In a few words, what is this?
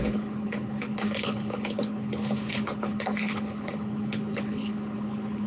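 spoon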